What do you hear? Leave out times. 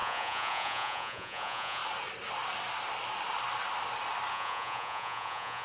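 Water spraying from a garden hose nozzle onto the floor of an empty inflatable hot tub as it fills: a steady hiss.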